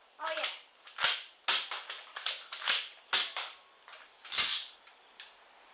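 X-Shot foam-dart toy shotgun being flip-cocked and fired: a string of sharp plastic clacks and snaps, about half a dozen, the loudest about four and a half seconds in.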